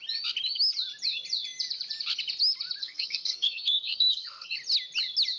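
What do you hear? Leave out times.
Long-tailed shrike singing a fast, unbroken stream of high chirps and quick trills.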